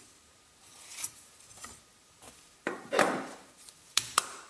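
Pencil scratching short lines along a steel combination square on the end grain of a maple log, with two sharp metal clicks of the square near the end.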